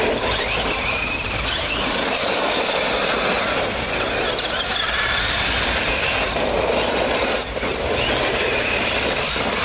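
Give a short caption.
Radio-controlled truck driving over a dirt path: a whining motor and drivetrain with gritty tyre noise, the whine rising and falling as it speeds up and slows.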